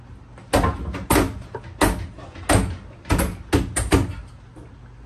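About eight sharp knocks in quick, uneven succession against a white ceiling panel being pressed up onto the plywood ceiling of a cargo trailer.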